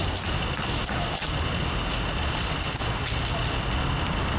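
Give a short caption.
Knife and fork cutting through the crunchy breadcrumb crust of a filled chicken breast.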